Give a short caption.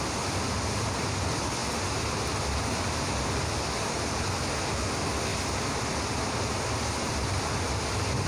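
Rain pouring down steadily: a constant, even rushing hiss with no break.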